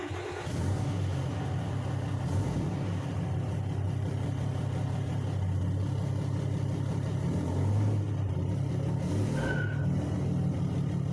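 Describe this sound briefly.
Cummins turbo-diesel engine of a third-generation Ram pickup running loud and steady while the truck is moved slowly.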